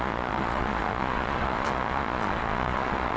Recording in front of two bars that are now closed (Dirty Onion and Thirsty Goat), the local area is much quieter, windy, and isolated. This is five days after the new Lockdown 2 in Belfast started.